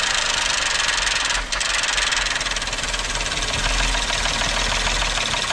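Kia Opirus's 3.8-litre G6DA V6 running just after start-up with a very loud, dense chain rattle from the front of the engine. The timing chain is making noise it should not make.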